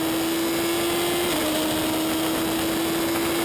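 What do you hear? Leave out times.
Reynard Inverter sports racer's motorcycle-derived Suzuki four-cylinder engine, heard from the open cockpit, accelerating hard through the gears: the note climbs and steps down at three quick upshifts.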